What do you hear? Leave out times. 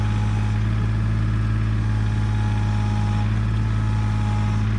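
Compact tractor's diesel engine running steadily at low revs as the tractor creeps forward.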